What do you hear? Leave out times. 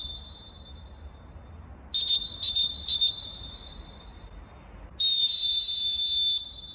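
Molten referee whistles blown at full force, one model after another (Blazza.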